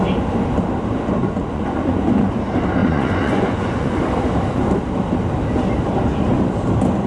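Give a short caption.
Sotetsu 10000 series electric train running at speed, heard from the front of the train: steady wheel-and-rail rumble with scattered clicks over rail joints and a faint steady whine.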